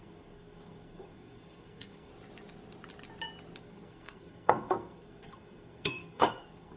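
Glass and ceramic tableware clinking as condiments are spooned from small glass bowls into a ceramic serving bowl. A few light clicks come first, then four sharp, ringing clinks in two quick pairs around the middle, then a soft knock.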